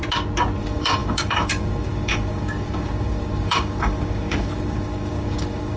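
Sharp metal clicks and clunks from a wood lathe's banjo and its sprung locking lever being worked and tightened. There is a quick run of clicks over the first two seconds, then one more click about four seconds in.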